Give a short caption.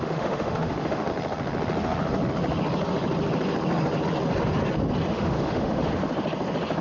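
Robinson R66 turbine helicopter running with its rotors turning at speed.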